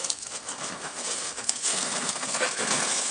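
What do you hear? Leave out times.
Cat scratching and digging in silica crystal cat litter.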